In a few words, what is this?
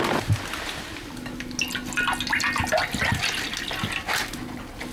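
pouring water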